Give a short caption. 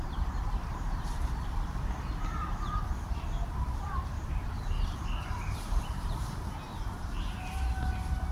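Distant poultry calling in a few scattered short calls over a steady low rumble.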